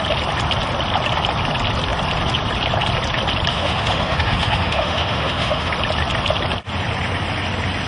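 Steady rushing outdoor background noise with no animal call in it. It drops out for an instant about six and a half seconds in, at a cut between shots, then carries on slightly quieter.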